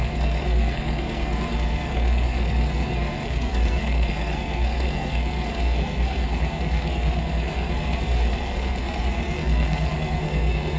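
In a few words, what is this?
aircraft engine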